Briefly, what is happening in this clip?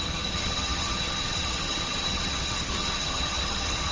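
Steady mechanical whir and hiss with a thin high-pitched whine and a low hum, unchanging throughout: the running noise of a film projector playing back silent Super 8 home-movie footage.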